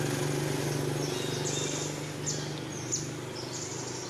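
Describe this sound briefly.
Outdoor woodland ambience: a steady low drone, with high-pitched chirping and buzzing from small creatures that starts and stops.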